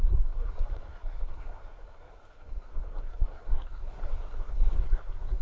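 Rushing water of the Brooks River, a continuous noisy rush with a heavy low rumble, dipping briefly about two seconds in.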